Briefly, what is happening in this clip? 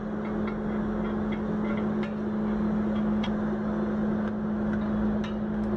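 Steel tyre irons and hand tools knocking and scraping against a steel truck wheel rim, a few sharp knocks at uneven intervals, as a heavy truck tyre's bead is levered onto the rim. A steady machine hum runs underneath throughout.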